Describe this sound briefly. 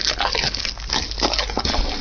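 German Shepherd dog chewing and tearing at a strip of meat, picked up by a microphone close to its mouth: a dense, unbroken run of irregular sharp bites and chews.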